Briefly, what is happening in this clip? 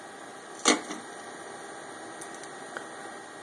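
Light clicks and taps of a small light bulb and its metal contact tabs being handled and pressed into a plastic bulb holder.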